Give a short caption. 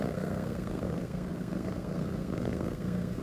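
A kitten purring steadily and faintly, a low, even rumble close to the microphone.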